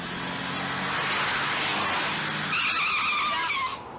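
A van's engine runs as it speeds in. Its tyres then squeal in a skid as it brakes hard to a stop in the last second or so.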